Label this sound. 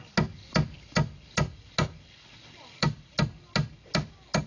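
hammer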